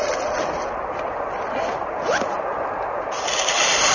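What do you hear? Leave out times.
Rustling of a hunter's clothing and hands working at the ground.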